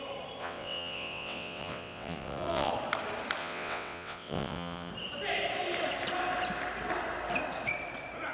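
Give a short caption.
Table tennis ball clicking back and forth between paddles and table in several rallies, with voices and shouts in a large hall between and over the points.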